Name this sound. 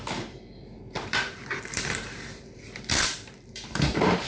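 lettuce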